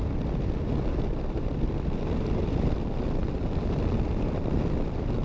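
Royal Enfield Meteor 350's single-cylinder engine running steadily in fifth gear at about 45 mph, holding speed, mixed with wind and road noise on the microphone.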